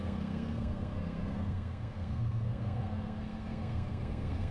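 A moving vehicle's engine running steadily, a low even hum.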